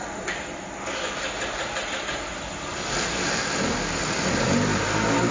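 An engine running and revving up, its pitch rising over the last couple of seconds. Before that come a few light clicks of metal parts being handled.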